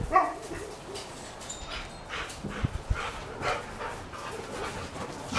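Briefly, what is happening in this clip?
Two Boxer dogs in rough play, giving short barks and yips in quick, irregular bunches.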